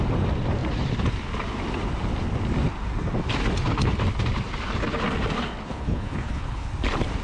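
Wind buffeting the microphone as a mountain bike rolls down a dirt trail, with tyre noise and small rattles from the bike. A louder rushing hiss with a few sharp clicks comes between about three and a half and five and a half seconds in.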